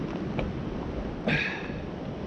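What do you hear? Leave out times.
Ocean surf washing against a rocky shore, with wind on the microphone.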